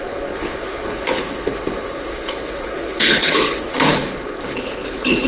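A few sharp metallic clicks and clinks, the loudest about two and a half seconds in and another a second later, as a stick-welding electrode and its holder are handled on the steel grate of a welding table while a 2.5 mm rod is being fitted.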